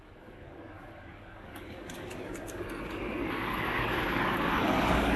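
A road vehicle approaching and passing close by. Its tyre and engine noise swells steadily over about five seconds to a peak near the end, then begins to fade.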